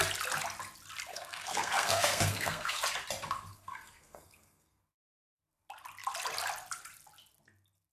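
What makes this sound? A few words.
bathwater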